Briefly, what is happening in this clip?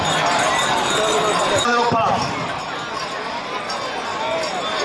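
Indistinct chatter of a crowd of spectators, many voices overlapping.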